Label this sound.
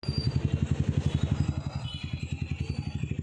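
vehicle engine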